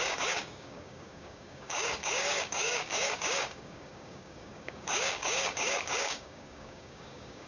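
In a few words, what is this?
cordless drill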